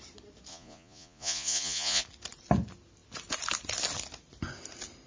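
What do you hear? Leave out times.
Foil wrapper of a hockey card pack being torn open and crinkled by hand, in several short bursts.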